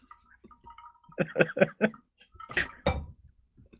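Men laughing quietly: a short run of chuckles about a second in, then more breathy laughter near the end.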